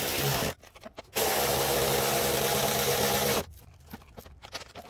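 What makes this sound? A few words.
power wrench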